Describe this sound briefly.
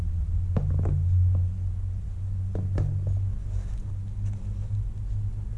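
A steady low rumble with a few sharp knocks.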